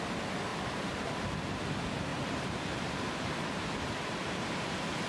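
Stewart Falls plunging onto rock, heard close to its base: a steady, loud rush of falling water.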